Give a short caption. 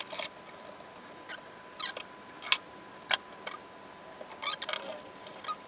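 Plastic cable drag chain being handled and fitted.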